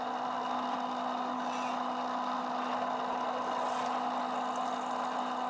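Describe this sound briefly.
Drill press motor running with a steady hum.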